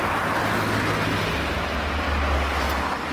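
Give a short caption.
Heavy truck engine running, a Volvo FH16 750 tractor unit with its 16-litre straight-six, along with street traffic.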